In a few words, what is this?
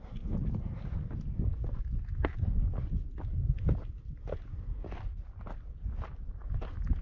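footsteps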